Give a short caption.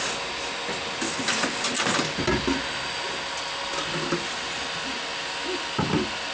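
Several short knocks and clunks as the parts of an Elegoo Mercury Plus wash-and-cure station are handled and set in place, including its yellow plastic cover, over a steady hiss.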